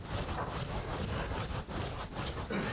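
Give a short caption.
Chalk scratching and tapping on a blackboard as a line of equations is written.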